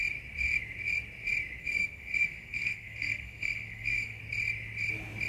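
Cricket chirping: a high, regular chirp repeating about twice a second.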